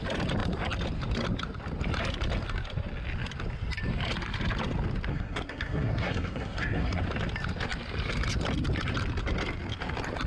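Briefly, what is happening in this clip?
Mountain bike descending a rocky rock-garden trail: tyres rolling over rock and loose stones, with a constant stream of sharp knocks and rattles from the bike.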